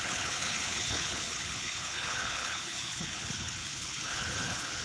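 Helicopter running on the ground, heard at a distance as a steady engine drone, with wind buffeting the microphone.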